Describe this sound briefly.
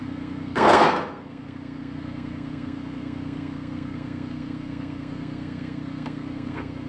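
Corrugated metal roofing sheets being pulled off a lumber pile and tossed aside, with two loud metal crashes.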